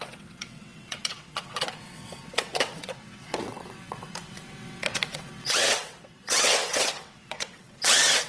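Cordless drill-driver run in three short bursts, each about half a second, driving screws to close up the plastic brush-drive gearbox of a Hoover SteamVac carpet cleaner. Before the bursts come small plastic clicks and rattles of the housing halves being fitted together.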